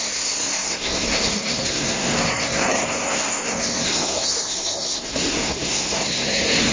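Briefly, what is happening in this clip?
4000 W CFM 3507W industrial wet vacuum cleaner running, its hose nozzle sucking up water, grit and sludge: a loud, steady rushing hiss of air and liquid drawn into the hose, wavering slightly as the nozzle moves over the wet floor and into the drain channel.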